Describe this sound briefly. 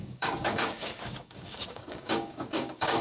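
Screwdriver backing screws out of a computer tower's sheet-metal drive cage.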